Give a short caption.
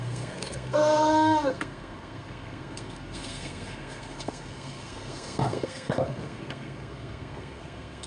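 A small spade knocking against a flower pot while scooping soil.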